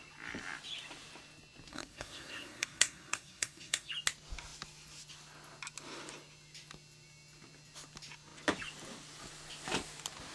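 Irregular clicks and knocks of footsteps on a manual treadmill, with a cluster of quick sharp clicks in the middle and two louder single knocks near the end, over a faint steady low hum.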